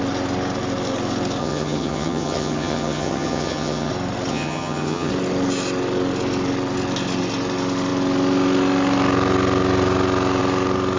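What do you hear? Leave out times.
Brute walk-behind rotary lawn mower's small four-stroke engine running steadily while cutting tall grass.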